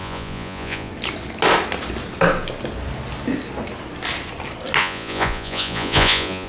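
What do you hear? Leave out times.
Close-miked eating sounds.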